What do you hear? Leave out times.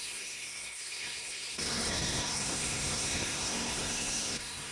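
A quick series of power-tool clips cut one after another: a power drill whining as it drills, and an angle grinder cutting a steel frame tube.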